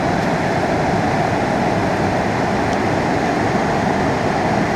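Steady rush of river water tumbling over a rocky rapid.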